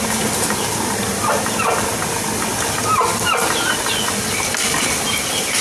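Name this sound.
animal call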